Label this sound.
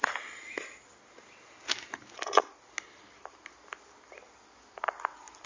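skateboard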